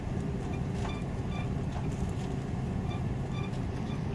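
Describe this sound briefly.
Cabin noise inside an Airbus A330 taxiing: a steady hum of the engines at low power and the cabin air system, with a steady low tone and scattered light knocks and rattles.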